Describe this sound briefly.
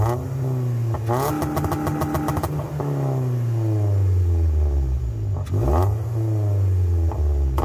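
Toyota Corolla hatchback's 2.0-litre four-cylinder (M20A-FKS) being revved over and over while parked, the pitch climbing and falling about a dozen times.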